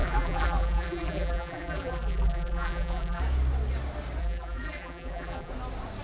新莊市公有零售市場, Xinzhuang Dist., New Taipei City - Walking in the traditional market
Walking in the traditional market